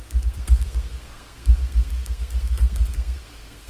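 Typing on a computer keyboard: a quick, irregular run of key clicks with dull low thumps under them.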